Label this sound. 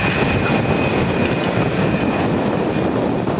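tractor engine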